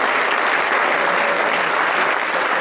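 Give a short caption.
Theatre audience applauding: many hands clapping in a dense, steady mass.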